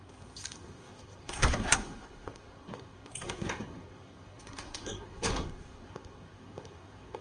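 Wooden door with frosted glass panes being opened and shut, giving clicks and knocks with a slight squeak. The loudest knock comes about a second in, with smaller knocks about three and five seconds in.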